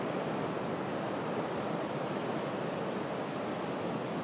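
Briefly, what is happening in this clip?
Ocean surf at low tide washing onto a beach: a continuous rush of breaking waves. It swells gently in level rather than landing as single big crashes.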